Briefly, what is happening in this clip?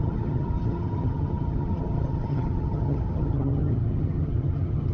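Steady low rumble inside a moving train carriage.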